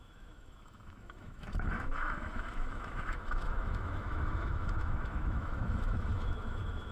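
Electric scooter riding along a tarmac path: steady motor and tyre noise with wind rumble on the microphone, and a single sharp knock about one and a half seconds in, after which it runs louder.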